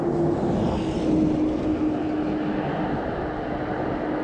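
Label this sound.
engine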